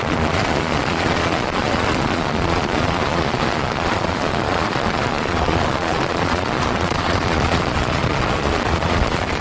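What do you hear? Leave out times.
Heavy rain pouring down in a steady, dense hiss.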